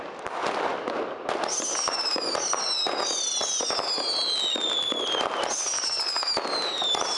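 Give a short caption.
Schuurmans Thunder Excellent firework cake firing off its shots.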